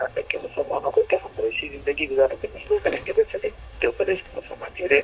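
Speech only: a phone-in caller talking over a telephone line, the voice thin and quieter than the studio microphone.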